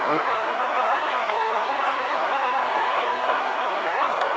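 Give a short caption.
Diesel engine of a Volvo BM L160 wheel loader running steadily, heard close at the open engine bay as an even, unchanging noise.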